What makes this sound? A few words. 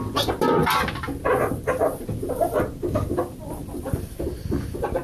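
poultry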